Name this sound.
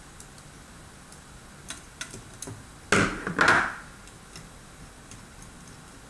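hand tools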